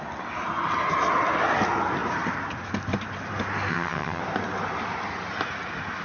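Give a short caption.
Outdoor street ambience.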